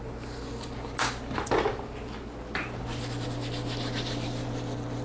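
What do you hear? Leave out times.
Kitchen handling sounds: a few sharp knocks and light clicks of containers and utensils on the counter and stove.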